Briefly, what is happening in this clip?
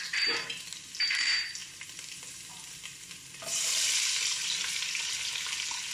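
Hot oil sizzling in a non-stick pot as sliced shallots, onion and garlic are tipped in.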